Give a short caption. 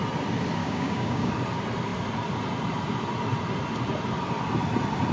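Air-conditioning blower of a 2012 Toyota Prius C blowing air steadily out of the dashboard vents, heard inside the cabin, with a faint steady whine.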